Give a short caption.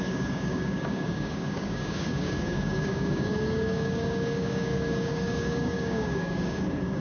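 Cabin noise inside a moving Volgabus 5270G2 city bus with a compressed-natural-gas Yuchai six-cylinder engine: a steady low rumble of engine and road.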